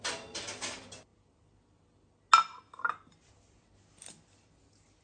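Two clinks of crockery about half a second apart, the first sharp and ringing, as a ceramic plate is knocked or set down. Before them comes a short hiss of about a second; near the end a steady held tone starts from the TV.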